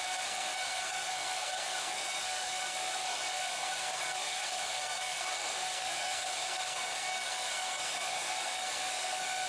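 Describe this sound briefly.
Cooling fans of an HPE ProLiant DL380p Gen8 rack server running fast during its power-on self-test: a steady rushing of air with a constant whine. This is the slow boot-up after a RAM change, which the owner puts down to the memory being repopulated.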